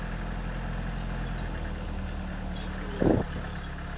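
4x4 vehicle engine running steadily while driving, with a short, loud sound about three seconds in.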